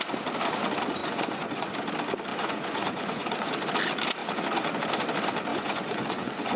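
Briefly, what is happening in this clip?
Several antique hit-and-miss stationary gas engines running together: a steady mechanical clatter with occasional sharper knocks.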